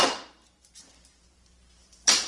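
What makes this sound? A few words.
transmission parts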